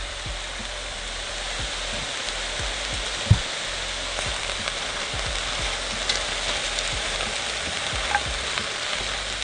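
Diced potatoes, carrots, celery and onion sizzling steadily in oil in an enamelled pot while being stirred with metal tongs, with scattered knocks of the tongs against the pot, the loudest about three seconds in.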